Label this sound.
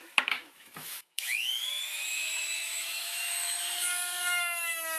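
trim router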